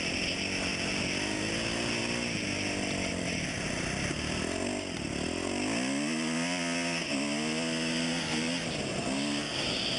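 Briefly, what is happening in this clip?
Off-road vehicle engine running under way.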